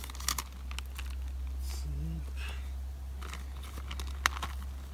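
Plastic wrapping crinkling and rustling, with a few sharp clicks, as a new chainsaw chain is taken out of its packaging and handled.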